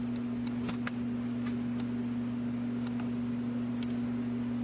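A steady low machine hum, like a motor running, with a few scattered light clicks and taps on top.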